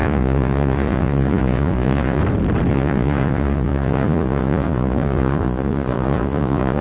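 Strong wind rushing over the microphone, mixed with the steady noise of a vehicle on the move.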